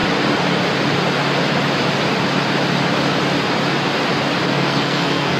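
Steady fan noise, an even rushing with a low hum under it; no landings or footfalls stand out.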